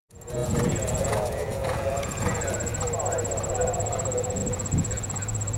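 Horse cantering on sand arena footing, with faint hoofbeats under indistinct background voices. A steady, high, rapidly pulsing tone runs underneath. The sound starts just after a moment of silence at the cut.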